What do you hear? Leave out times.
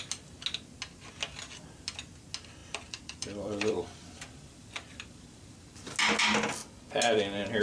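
Hand tools clinking, scraping and knocking against a cast aluminium electric-motor end bell while a stuck oil fill cap is pried and twisted.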